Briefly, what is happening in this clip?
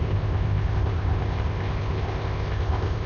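Farm tractor's diesel engine running steadily under load as it pulls a tine cultivator through the ploughed field.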